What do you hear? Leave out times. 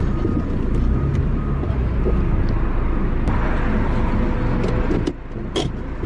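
Car engine running at low speed while reversing, heard from inside the cabin as a steady low rumble.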